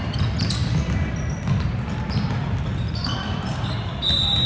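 Basketball bouncing on a gym floor during play, a few irregular thuds over a steady low crowd-and-hall rumble. A short high-pitched tone sounds near the end.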